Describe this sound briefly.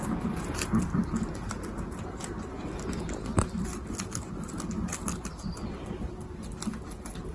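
Guinea pigs chewing crisp pak choi stalks and leaves: faint, irregular quick crunching clicks.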